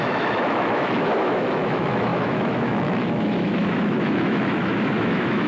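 Film soundtrack of a gas station blowing up: a steady, continuous roar of explosions and fire, with no single sharp blast standing out.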